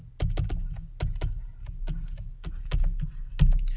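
Stylus tapping and clicking on a pen tablet while handwriting, irregular sharp ticks about four a second, each with a dull low knock.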